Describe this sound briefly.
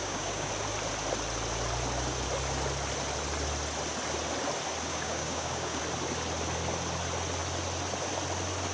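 River water rushing steadily over a shallow riffle.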